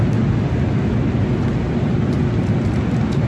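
Steady rushing hum of a laminar flow hood's blower pushing air through its HEPA filter, with a few faint clicks from handling the plastic bag.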